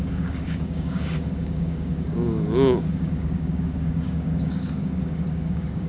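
Steady low hum of a running vehicle engine, with a brief wavering pitched call standing out about two and a half seconds in.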